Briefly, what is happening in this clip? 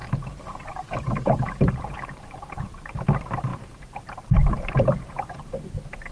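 Kayak paddle strokes.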